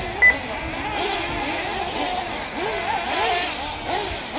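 Several 1/8-scale nitro RC buggy engines revving up and down, their high-pitched whine rising and falling over and over as the cars race around the track. A brief sharp blip sounds about half a second in.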